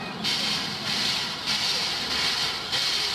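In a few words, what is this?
steam locomotive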